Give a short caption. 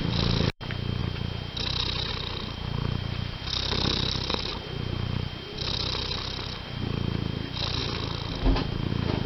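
Tabby cat purring steadily.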